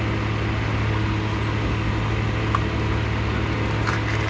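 Steady low machine hum with a constant hiss, and a couple of faint clicks as the cooked lobster tail's shell is handled.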